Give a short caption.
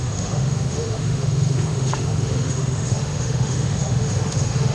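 Steady low outdoor rumble, like a nearby engine or traffic.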